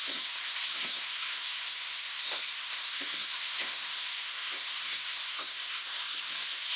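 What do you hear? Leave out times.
Diced potatoes frying in hot oil in a kadai: a steady sizzling hiss.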